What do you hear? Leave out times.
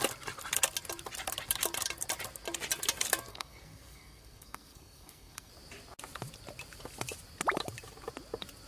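Bursts of clinking and scraping as a utensil works against a metal basin while chili paste is mixed, in three spells with pauses between. A steady high insect drone runs underneath.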